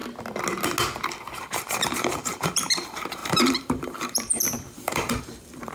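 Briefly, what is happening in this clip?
A capuchin monkey twisting a plastic screw cap on and off a plastic bottle and mouthing it. Many irregular clicks, taps and knocks, some sharp and loud.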